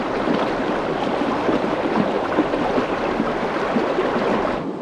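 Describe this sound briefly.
Mountain stream rushing, a steady noise that fades in.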